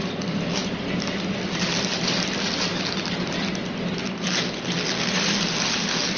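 Clear plastic packaging crinkling and rustling as it is handled around a folded sequined saree, with a sharper crackle just under four and a half seconds in. A steady low hum runs underneath.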